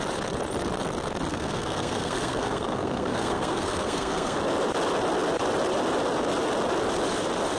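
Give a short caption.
Steady wind rush over the microphone from a motorcycle riding at road speed, with the bike's running and tyre noise blended underneath.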